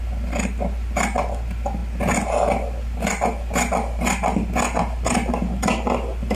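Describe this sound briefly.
Scissors cutting out a paper sleeve pattern.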